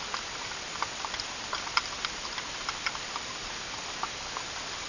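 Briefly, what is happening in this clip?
Underwater ambience picked up by an action camera in its waterproof housing: a steady hiss dotted with irregular sharp clicks and crackles.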